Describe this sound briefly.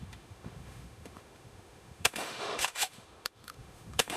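Remington 887 pump-action 12-gauge shotgun firing bolo rounds: several sharp shots in quick succession, the first one the loudest.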